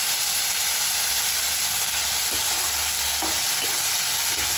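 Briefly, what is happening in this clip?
Chopped onions and green peas frying in oil in a steel kadai, a steady sizzle.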